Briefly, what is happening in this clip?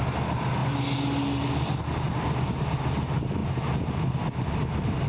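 Diesel locomotive engine running as it approaches and passes close by on a concrete bridge.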